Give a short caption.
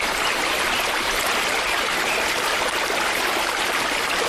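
Water in a home aquarium trickling and splashing steadily, with faint scattered ticks.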